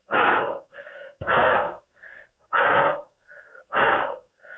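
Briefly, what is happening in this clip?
A woman's heavy breathing under exertion.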